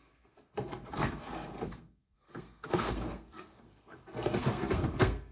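The plastic condensate water tank of a Siemens iSensoric heat-pump tumble dryer being slid out of its drawer slot in three noisy bouts of plastic sliding and rattling, the last one the longest.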